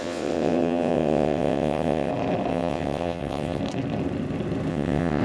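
CERES-1 solid-fuel rocket's exhaust noise during ascent: a steady, deep rushing rumble that grows louder about half a second in and then holds.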